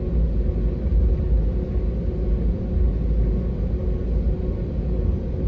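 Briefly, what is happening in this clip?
Steady engine rumble and hum of an Airbus A320-family airliner heard inside the passenger cabin while it taxis, holding an even level with no spool-up.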